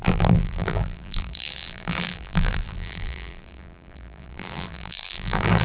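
Plastic shrink-wrap being torn and handled on a sealed box of hockey cards: scattered rustles and scrapes, with a louder rip a little after five seconds in.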